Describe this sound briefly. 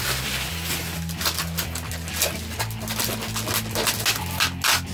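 Paper and plastic packaging crinkling and crackling as a mailed envelope is opened and its contents handled.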